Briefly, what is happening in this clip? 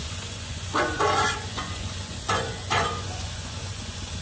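Metal spatulas scraping and clacking on a Blackstone steel griddle top as diced potatoes are turned, over the sizzle of frying.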